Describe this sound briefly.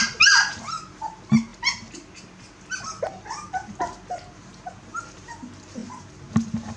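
A litter of bearded collie puppies yipping and whimpering.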